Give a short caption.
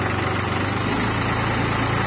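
Tractor diesel engine idling steadily.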